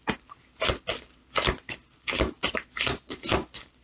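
A deck of oracle cards being shuffled from hand to hand: faint, irregular soft slaps and riffles of card against card, about three a second.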